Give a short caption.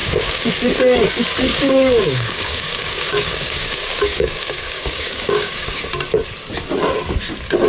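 Diced onions frying in a steel pot.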